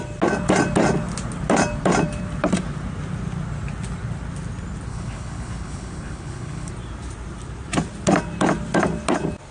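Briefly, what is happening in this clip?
Cleaver chopping cooked fish on a thick round wooden chopping block.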